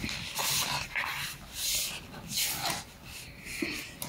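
A sheet of paper being folded and creased by hand: several soft rustles and rubs as fingers press and run along the folds.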